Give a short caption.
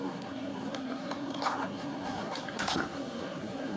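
Cables and plastic plug connectors of an LED strobe light kit being handled and plugged in: a few scattered light clicks and knocks.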